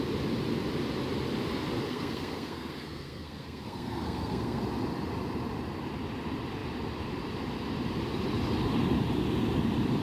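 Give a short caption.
Sea waves breaking and surf washing up a sandy beach in a continuous rush.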